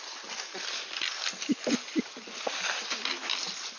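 Hikers' footsteps crunching irregularly through dry fallen leaves, with a few sharper crackles near the middle.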